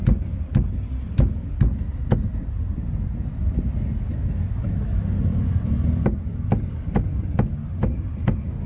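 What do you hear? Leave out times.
A cleaver chopping grilled meat on a wooden chopping block.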